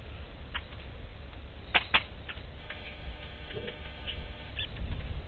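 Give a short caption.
Bush ambience.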